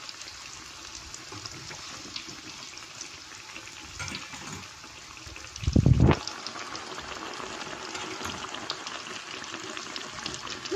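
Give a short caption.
Peeled bananas frying in hot oil in a wok: a steady crackling sizzle with scattered pops.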